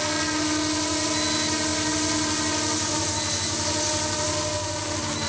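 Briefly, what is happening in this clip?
Electric RC scale helicopter, an Eachine E200 Pro Seahawk, flying overhead: a steady whine from its motor and rotor blades with a hiss above it.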